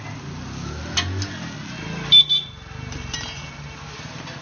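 Metal spatula scraping and striking a flat iron griddle as a cheela is turned and folded: a few sharp strikes, the loudest about halfway through with a brief metallic ring. A low steady rumble runs underneath.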